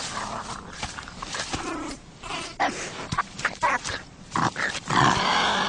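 Wolverine calling: a string of short, rough calls and clicks, then a longer, louder call about five seconds in.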